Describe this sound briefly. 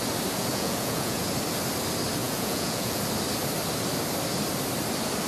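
Steady rushing of a waterfall and the stream below it, a constant roar of water with no break.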